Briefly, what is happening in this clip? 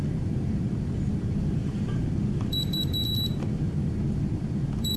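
Key beeps from the remote controller of a Nitto Kohki Delvo brushless electric screwdriver as its buttons are pressed.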